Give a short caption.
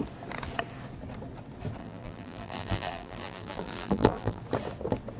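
Irregular scrapes, rustles and knocks from handling gear on a fishing kayak, with sleeve fabric rubbing close to the microphone.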